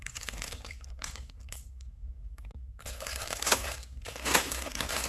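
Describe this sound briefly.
Clear plastic packaging bag crinkling and rustling as it is handled and pulled open.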